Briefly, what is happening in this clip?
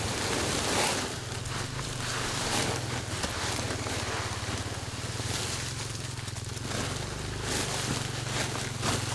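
Woven plastic sack and fresh tea leaves rustling as the leaves are packed into the sack by hand.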